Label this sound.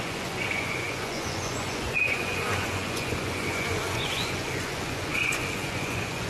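animal call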